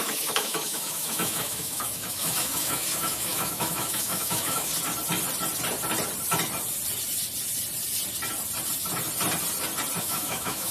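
Cubes of salmon sizzling and crackling in a hot frying pan while flames flare up out of the pan on the gas burner: a steady hiss with small crackles and spits.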